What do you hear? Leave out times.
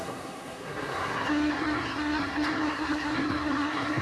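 Wind buffeting the microphone in a stiff breeze, a steady rushing noise.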